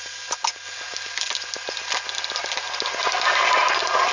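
A metal spoon spreading thick custard over biscuits in an aluminium cake pan. There are a couple of sharp clicks about half a second in, then faint ticking and soft, wet scraping that grows toward the end and stops abruptly.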